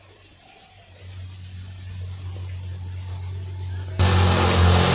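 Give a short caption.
Crickets chirping in a fast, even pulse over the low hum of a motorcycle engine that grows louder as it approaches.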